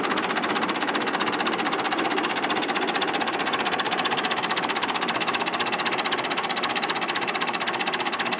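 Massey Ferguson 165's four-cylinder diesel engine idling with an even, rapid clatter.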